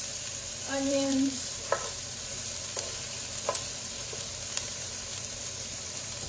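Diced onions, peas and carrots sizzling steadily in a nonstick skillet while being stirred with a wooden spatula, which taps against the pan a few times.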